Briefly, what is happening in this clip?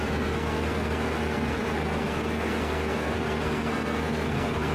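Steady low machine hum with several level droning tones, such as a fan or air-conditioning unit running, unchanging throughout.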